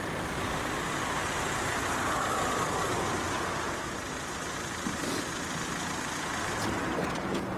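Street traffic noise: a car driving by with a steady rush of engine and tyre noise, swelling slightly about two and a half seconds in.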